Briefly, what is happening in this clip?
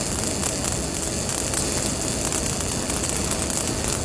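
Wire-fed welding arc of a Lincoln Power Wave S350 on the STT (Surface Tension Transfer) process, laying the root pass in a pipe joint: a steady, dense crackle and hiss full of fine sharp pops.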